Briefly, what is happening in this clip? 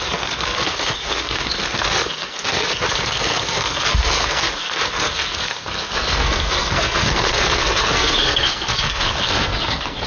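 Pine wood shavings pouring and rustling into a wooden brooder box, over a crowd of baby chicks and ducklings peeping constantly.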